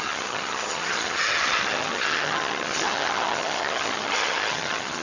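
Ice hockey skates scraping and carving across the ice in repeated swishes, with occasional knocks of sticks and puck, echoing in an indoor rink.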